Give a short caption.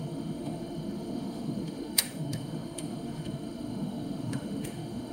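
Small, sharp metallic clicks of a dimple pick working the pins of a seven-pin brass dimple-key euro cylinder under tension.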